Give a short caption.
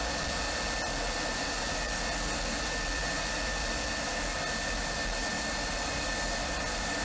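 Jet fighter engines running steadily, a loud even rush of noise with a high whine held at one pitch throughout.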